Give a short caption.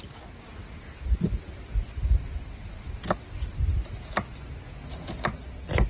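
Kitchen knife cutting a red onion on a wooden cutting board.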